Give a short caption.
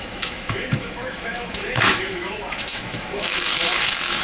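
Scattered light knocks and clicks on a hard floor.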